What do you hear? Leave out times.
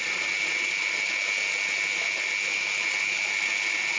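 Einhell electric paddle mixer running.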